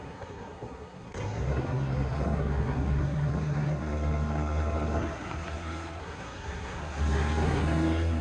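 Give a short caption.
Heavy diesel semi-truck passing close.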